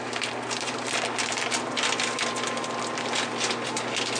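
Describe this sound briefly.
Small plastic spice packet crinkling and crackling in the hands as it is opened, in irregular sharp crackles, over a steady low hum.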